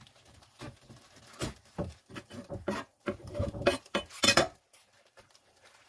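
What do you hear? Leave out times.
Kitchen knife scraping the scales off a mackerel on a wooden cutting board.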